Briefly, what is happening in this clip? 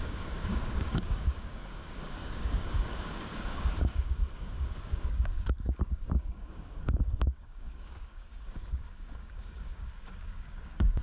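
Whitewater rapids rushing around a kayak, swelling and easing, with irregular low thumps and knocks from wind and handling on the action camera's microphone.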